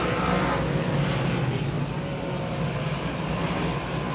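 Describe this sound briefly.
A pack of dirt-track modified race cars running at speed. Their V8 engines rise and fall in pitch and loudness as cars pass.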